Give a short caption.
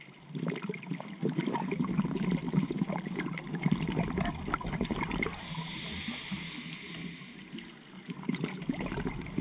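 Scuba regulator breathing underwater: a short hiss on each inhale.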